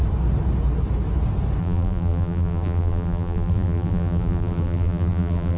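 Old Dodge pickup truck driving at steady road speed, heard from inside the cab: a loud, even low rumble of engine and road noise.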